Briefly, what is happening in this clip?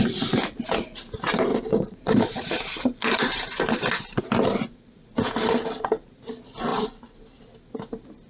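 A sheet of paper rustling and crackling as hands fold, invert and pull it open into an origami boat, in irregular bursts with sharp creasing clicks.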